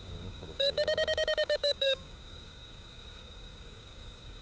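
DIY Arduino sailplane variometer beeping through a loudspeaker: a quick run of about ten short beeps, roughly eight a second, lasting just over a second. The pitch rises slightly, which signals the glider climbing in lift. A faint steady high whine from the video downlink's audio runs underneath.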